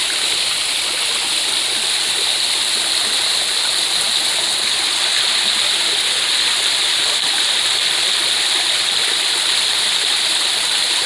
茅埔坑溪生態公園, Puli Township - The sound of water streams
The sound of water streams